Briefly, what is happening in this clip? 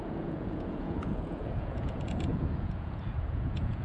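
Bicycle riding along a paved trail: steady wind rush and tyre rumble on the riding camera's microphone, with scattered light clicks.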